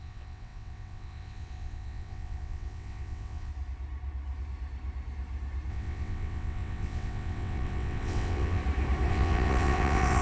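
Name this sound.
freight train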